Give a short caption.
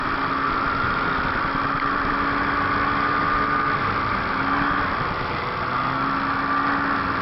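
Snowmobile engine running steadily at speed with the rush of the track and skis through snow, its pitch wandering slightly.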